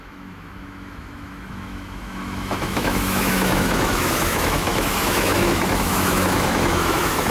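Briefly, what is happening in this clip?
A two-unit Class 165/166 Turbo diesel multiple unit passing close by. The diesel engine hum builds as it approaches.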